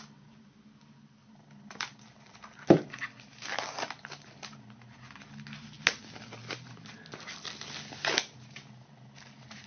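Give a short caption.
Plastic shrink-wrap being peeled off a CD digipak and crinkled in the hands: irregular crinkles and small sharp clicks.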